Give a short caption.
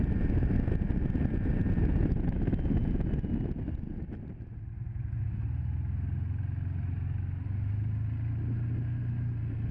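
Can-Am Commander 1000 side-by-side's V-twin engine driving at speed on a gravel road.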